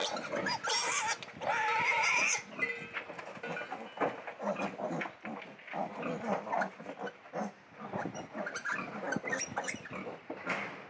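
Piglet squealing loudly for about two and a half seconds while held by the jaw for an iron injection, then quieter, scattered noises.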